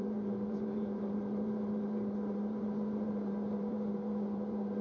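Inside the cabin of a Tateyama Tunnel 8000-series electric trolleybus running at steady speed through the tunnel: a steady electric drive hum over an even running rumble.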